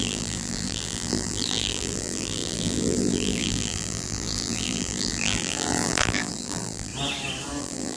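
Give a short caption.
Outdoor summer ambience.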